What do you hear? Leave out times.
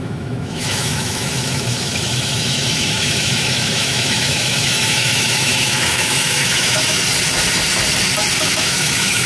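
A steady low hum.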